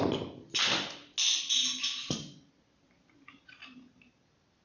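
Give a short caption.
Cheap plastic Rubik's cube being twisted and pried apart.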